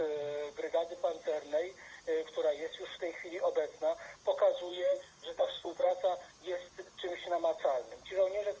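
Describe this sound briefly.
Continuous speech in a thin, narrow-band voice with no deep bass, as from a broadcast playing through a laptop's small speaker.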